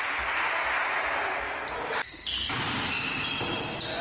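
Volleyball game sounds: a loud, even wash of cheering that cuts off abruptly about two seconds in. After it come ball hits on the volleyball and players' high-pitched calls.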